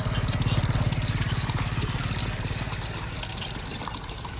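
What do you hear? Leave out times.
Hand pump being worked, water splashing from its spout.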